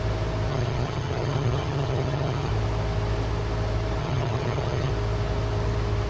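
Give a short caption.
Trane 8.5-ton package heat pump running with a steady hum, several lasting tones over it. Scattered short knocks, scrapes and clicks come from its sheet-metal access panel being fitted back on and fastened.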